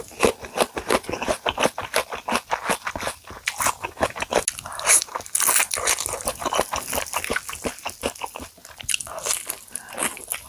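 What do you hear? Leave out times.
A person biting into and chewing crispy fried chicken, the crisp coating crackling in dense crunches.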